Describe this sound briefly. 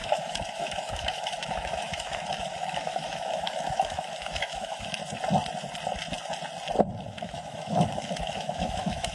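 Underwater ambience picked up by a camera beneath the sea: a steady, muffled rushing hiss with fine crackling.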